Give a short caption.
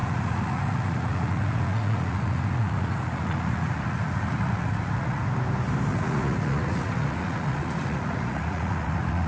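An ambulance's engine idling steadily, a low even hum.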